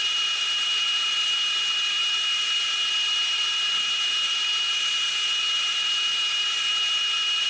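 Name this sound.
lathe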